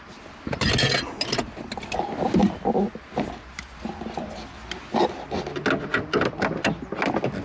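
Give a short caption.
Irregular clicks, knocks and scraping of plastic dashboard trim and parts being worked loose and pulled out of a Holden VS Commodore's dash, in short bursts with brief pauses.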